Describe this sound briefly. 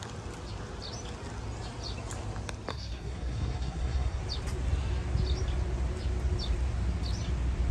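Outdoor garden ambience.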